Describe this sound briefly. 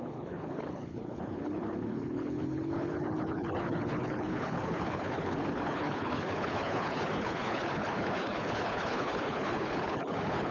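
Motorcycle engine riding off-road.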